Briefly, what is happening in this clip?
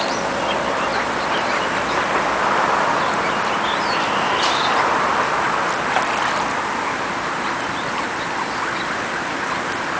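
Mallards dabbling and preening in shallow water, with occasional soft quacks and small splashes over a steady wash of lapping water.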